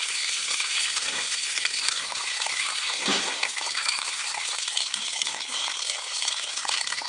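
Water pouring in a thin, steady stream from a tilted plastic basin and splashing into a puddle on the ground, as the basin is drained.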